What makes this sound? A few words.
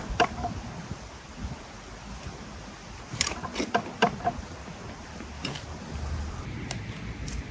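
shovel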